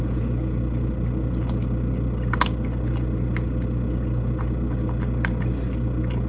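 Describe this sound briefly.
A cat eating from a ceramic bowl: quiet, continuous chewing and crunching with many small clicks and a few sharper ones, over a constant low hum.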